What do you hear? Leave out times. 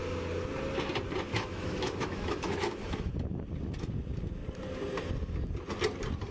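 Caterpillar 320D hydraulic excavator working: its six-cylinder diesel engine runs steadily under load with a steady whine above the rumble, and scattered knocks as the bucket digs into stone and soil.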